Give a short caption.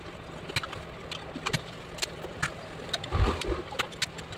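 Irregular sharp clicks and knocks as the open metal case of an electric-rickshaw battery charger is shifted and handled on a silicone work mat.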